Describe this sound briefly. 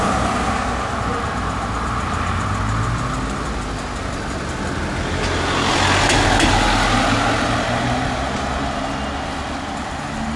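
Road traffic.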